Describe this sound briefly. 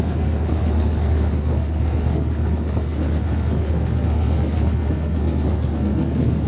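Diesel locomotive under way, heard from its cab: a steady, heavy engine drone mixed with the rumble of wheels rolling on the rails.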